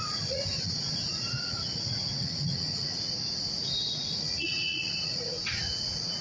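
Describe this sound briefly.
Insects in a steady high-pitched chorus.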